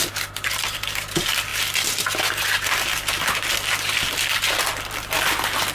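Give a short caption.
Small plastic bags of diamond-painting drills and a large clear plastic bag crinkling and crackling steadily as they are handled and packed, with short lulls a few times.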